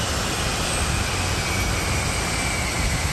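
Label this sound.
jet engine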